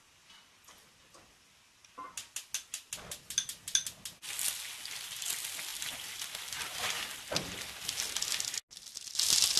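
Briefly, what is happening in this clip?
A metal spoon scraping and clinking against a ceramic bowl as dressing is spooned over shredded cabbage.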